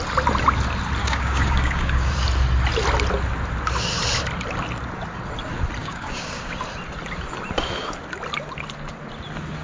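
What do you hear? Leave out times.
River water running and lapping.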